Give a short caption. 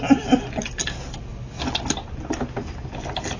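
Small plastic-packaged cosmetics handled and sorted in a cardboard box.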